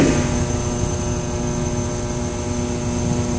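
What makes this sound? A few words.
electrical hum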